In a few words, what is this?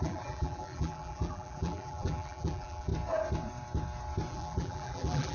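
knocking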